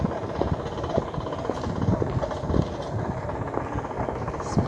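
Outdoor noise beside a railway line: a steady low rumble with scattered small knocks and faint distant voices.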